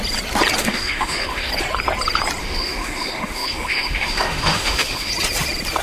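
Nature ambience of chirping wildlife: short, high-pitched chirps repeating evenly about three times a second over a steady insect drone, with a few soft knocks.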